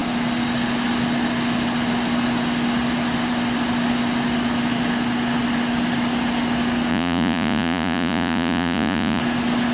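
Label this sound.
jet engine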